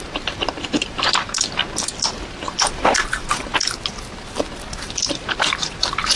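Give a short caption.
Close-miked eating of thick cheese pizza: bites into the bread crust and wet, sticky chewing, full of sharp clicks and smacks.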